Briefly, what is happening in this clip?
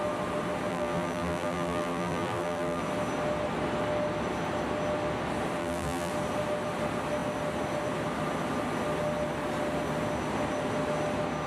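Automated pull-up production machine running: a steady, loud whirring rush of noise with a constant whine over it.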